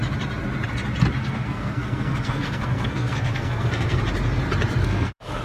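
Car engine and road noise heard from inside the cabin: a steady low hum. The sound drops out for a moment near the end.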